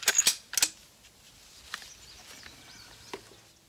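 A quick run of about four sharp clicks and knocks in the first second, from the .308 bolt-action rifle being handled on the bench rest, then quiet with a couple of faint ticks.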